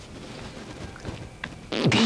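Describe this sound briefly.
A man breathing hard with forceful exhales and short grunts while lifting a heavy barbell.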